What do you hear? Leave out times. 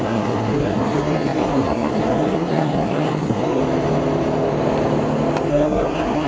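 Il-14's right-hand Shvetsov ASh-82T fourteen-cylinder radial piston engine running steadily during a ground run-up, heard from inside the cockpit, its pitch shifting slightly now and then.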